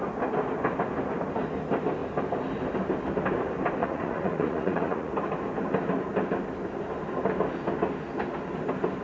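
Passenger train running along the line: a steady rumble with frequent clicks of the wheels over the rail joints, easing off slightly near the end.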